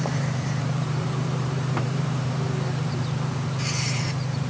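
Distant turboprop transport aircraft on approach, its propellers giving a steady low drone with a fast, even pulse. A brief high rasping chirp, likely a bird or insect, comes about four seconds in.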